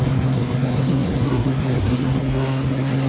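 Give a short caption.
Motor of a small wooden river boat running steadily at cruising speed, a constant low drone with an unchanging pitch, under a steady rush of water and wind.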